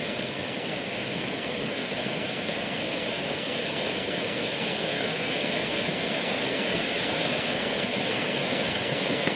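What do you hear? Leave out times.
A 250 g ground fountain firework (Swiss Supervulkan No. 2, gold with strobe stars) spraying sparks with a steady rushing hiss that grows slightly louder as it burns.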